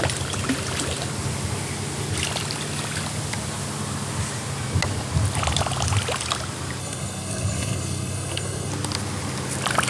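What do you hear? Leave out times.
Water lapping and gurgling against a kayak hull, with several sharp clicks and knocks scattered through.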